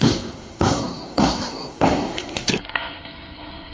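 Hewing hatchet smashing small pieces of bark against a wooden chopping block: four sharp blows about half a second apart, stopping about two and a half seconds in, leaving a few faint ticks.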